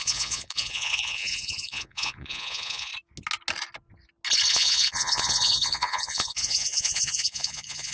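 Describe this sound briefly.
Hand files rasping on a rough iron casting, taking off casting flash and surface imperfections.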